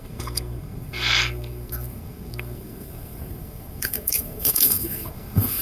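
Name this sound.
clicking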